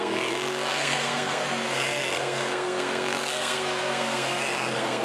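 Monster truck engine running hard at high revs, loud and steady, its pitch rising and dipping slightly.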